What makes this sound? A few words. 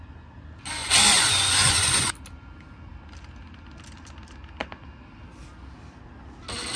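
cordless drill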